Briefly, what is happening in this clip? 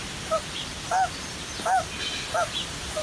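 An animal calling in short, repeated notes: about ten brief calls that rise and fall in pitch, at uneven gaps.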